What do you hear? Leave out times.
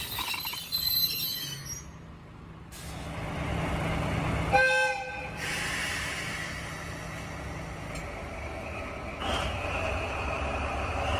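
Diesel-hauled freight train, the DD55 locomotive with loaded Koki flat wagons, moving along the track.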